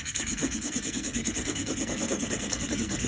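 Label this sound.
marker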